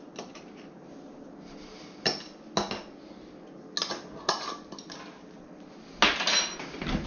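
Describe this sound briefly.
Kitchen clatter as metal bowls and utensils are handled.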